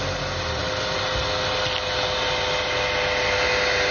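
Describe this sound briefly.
Vehicle engines running steadily as a small off-road pickup loaded with oil palm fruit drives up on a dirt road and pulls up beside a parked dump truck.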